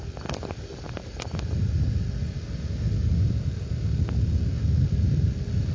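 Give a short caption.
Wind buffeting the microphone over the engine and road noise of a Honda CB150R single-cylinder motorcycle being ridden along a road.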